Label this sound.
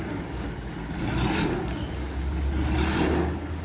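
forklift engine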